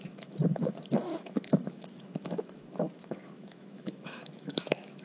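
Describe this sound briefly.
Chihuahua gnawing a raw chicken foot held in a hand, close to the microphone.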